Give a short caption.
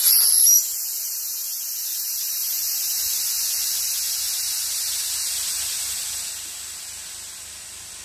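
Compressed air hissing out of the opened drain screw under a small airbrush compressor's air tank, blowing out the condensed water.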